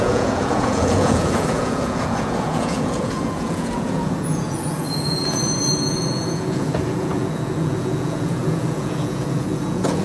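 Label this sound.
streetcar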